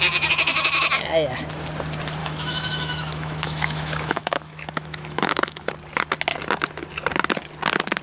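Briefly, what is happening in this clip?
Goats bleating.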